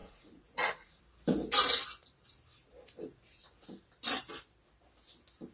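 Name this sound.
metal dishes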